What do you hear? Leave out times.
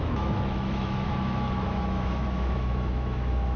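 Small outboard motor on a 12-foot aluminum boat running at speed, its engine note shifting a couple of times, with wind buffeting the microphone and water splashing against the hull.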